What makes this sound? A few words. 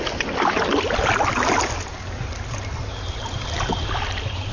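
water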